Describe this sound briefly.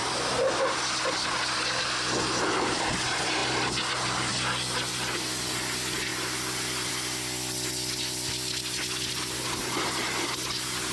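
Pressure washer running steadily, its wand's jet of water spraying against the trailer's metal body, with the machine's steady hum underneath.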